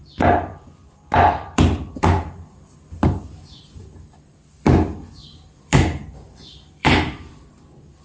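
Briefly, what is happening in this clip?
Hands slapping and patting a block of damp multani mitti (fuller's earth) clay on a hard board to shape it into a bar: about a dozen dull thuds at uneven intervals.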